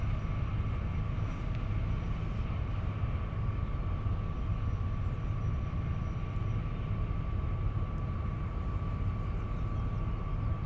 Rhyolite Mine
Quartz, rhyolite, mine, Goethe, Background Listening Post
Petersberg, Germany